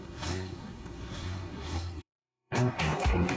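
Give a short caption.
Jeep Cherokee XJ engine working at low speed and changing pitch as the lifted Jeep crawls over rocks.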